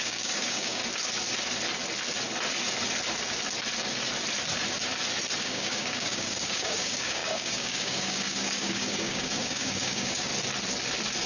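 Steady crackling sizzle of hot oil left in the skillet that the chicken was just seared in.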